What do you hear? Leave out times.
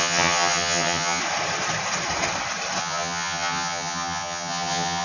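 Model railway locomotive running on its track.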